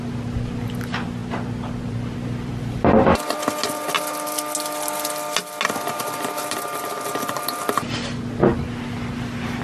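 Wooden spoon knocking and scraping against a ceramic bowl as rice and fried eggs are mixed and scooped, in a run of irregular clicks, with a steady low hum underneath.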